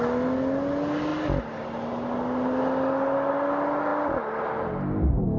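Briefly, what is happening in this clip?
Mercedes-AMG GT 53's turbocharged 3.0-litre inline-six, fitted with the AMG Performance exhaust, pulling hard under acceleration.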